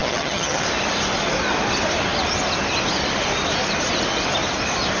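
Steady background murmur of indistinct voices, with faint bird chirps now and then.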